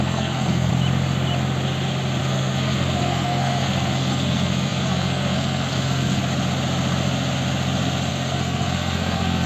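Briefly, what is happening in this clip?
John Deere tractor's diesel engine running steadily under load, working a rear implement through flooded paddy mud.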